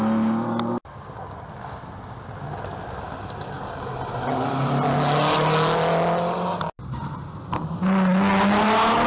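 Rally car engines revving hard as the cars pass at speed, their pitch climbing through the gears. The sound breaks off abruptly between several separate passes.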